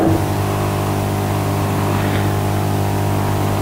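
Siron 850A hot air SMD rework station running with its air flowing, giving a steady low hum and light hiss as the heat is turned down to minimum.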